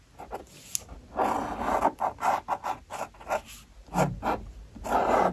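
Marker pen scratching across paper in quick short strokes while drawing, quiet at first, then a steady run of scratchy strokes from about a second in.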